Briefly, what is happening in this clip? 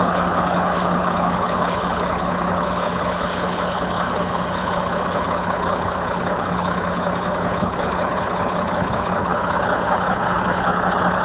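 1996 Ford L8000 truck's engine idling steadily.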